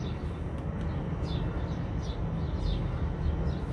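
A small bird chirping faintly, a quick high note falling in pitch every half second or so, over a low steady hum.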